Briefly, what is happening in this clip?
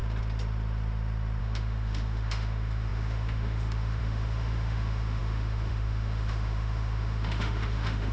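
Diesel engines of a crawler excavator and a loaded dump truck running steadily at idle, a low even hum that does not rev. Scattered sharp cracks and knocks come over it.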